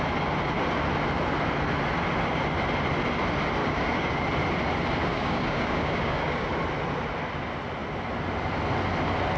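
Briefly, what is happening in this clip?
Diesel freight train approaching, a steady rumble of locomotive and wheels on rails.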